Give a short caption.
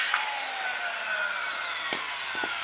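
Handheld electric circular saw cutting through a small log.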